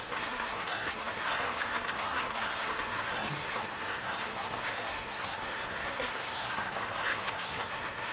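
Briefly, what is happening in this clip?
A large flock of domestic chickens clucking and calling all at once in a dense, steady din.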